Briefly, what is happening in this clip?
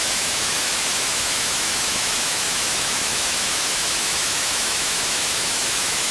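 Loud, steady hiss of static, even and unbroken, with no speech coming through: a fault in the audio track, where the recorded sound has been replaced by noise.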